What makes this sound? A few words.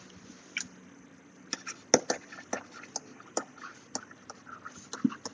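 stylus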